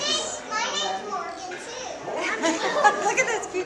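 A group of young girls chattering over one another in high voices.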